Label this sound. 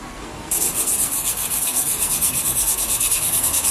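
charcoal drawing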